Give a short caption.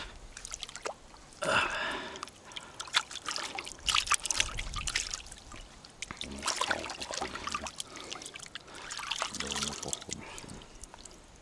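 Water splashing and trickling in irregular bursts, with small sharp knocks, as a caught fish is handled in the shallows.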